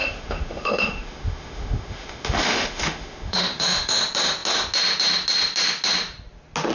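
Hammer tapping the back plate of a Delco Remy 42MT starter down onto its roll pins: a few separate knocks, then a quick run of about four ringing metallic taps a second, and two more near the end.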